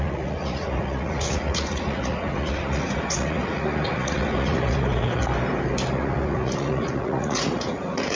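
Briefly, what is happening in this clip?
A person eating thin egg noodles up close: wet chewing and slurping, with many short sharp mouth clicks and smacks scattered throughout.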